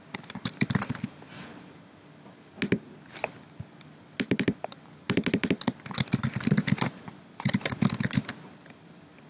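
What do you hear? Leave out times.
Computer keyboard typing: faint keystrokes in several quick runs, separated by pauses.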